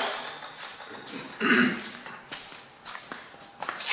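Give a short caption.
A man coughing several times in short bursts.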